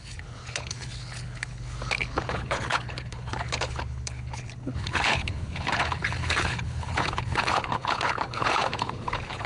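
Bruder JCB toy backhoe's plastic digger bucket scraping and digging in loose garden soil: repeated gritty crunching and scraping, busier in the second half. A low steady hum runs underneath and stops about three-quarters of the way through.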